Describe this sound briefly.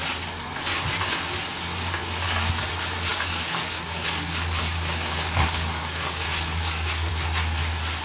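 Cooking oil heating in an empty stainless-steel wok, sizzling and crackling.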